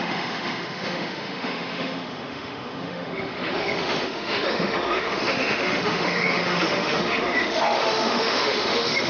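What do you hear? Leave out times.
Steel building framework screeching and clanking as a Hitachi excavator's demolition grab tears at it, with the excavator's engine running underneath.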